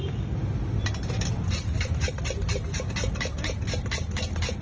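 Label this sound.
spoon and bowl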